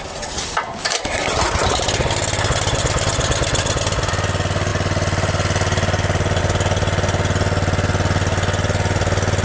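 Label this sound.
small engine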